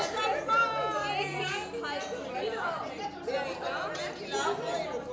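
A group of women chattering, several voices talking over one another.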